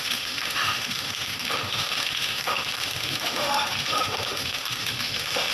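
Oil sizzling and crackling steadily in a frying pan as stuffed green chillies shallow-fry over low heat.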